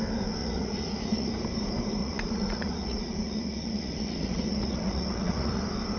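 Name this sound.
crickets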